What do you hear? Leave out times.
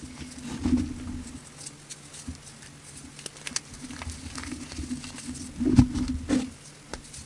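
Crumbly coloured chalk and its powder crushed and rubbed between fingers: soft crunching and fine crackling as small lumps break and powder sifts down.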